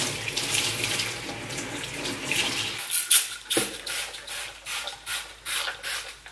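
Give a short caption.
Kitchen tap running into a sink while a sponge is rinsed.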